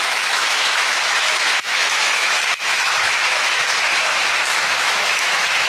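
Large lecture-hall audience applauding steadily. The sound cuts out for an instant twice, about one and a half and two and a half seconds in.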